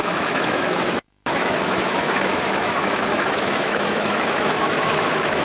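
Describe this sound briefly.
Busy city street ambience: a steady wash of traffic and crowd noise with people's voices talking, recorded on a camcorder microphone.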